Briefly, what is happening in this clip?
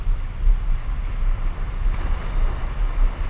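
Small sea waves washing against shoreline rocks, a hiss that swells and fades, over a steady low rumble of wind on the microphone.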